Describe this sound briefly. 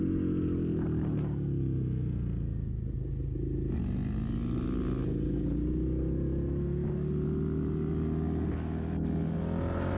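Motorcycle engine accelerating through the gears while riding.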